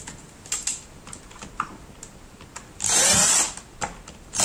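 A few light plastic clicks, then a small drill run in two short bursts, the second near the end, drilling out the plastic rivets that hold the keyboard to the laptop's top cover.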